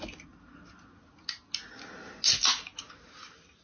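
A few light clicks and taps as an aluminium drink can is handled at its top, with a loud pair of sharp clicks a little past halfway.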